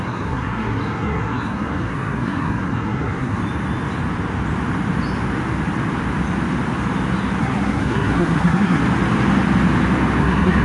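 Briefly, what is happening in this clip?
Road traffic.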